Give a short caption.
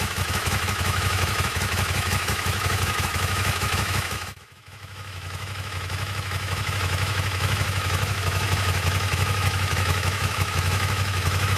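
Ducati sportbike's V-twin engine running through its twin underseat exhaust, idling steadily and revved in blips.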